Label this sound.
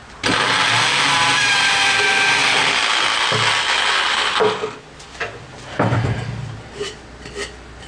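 electric drill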